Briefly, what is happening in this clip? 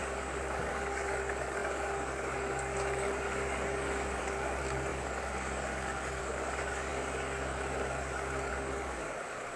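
Outboard motor pushing an inflatable boat at steady trolling speed, with water wash.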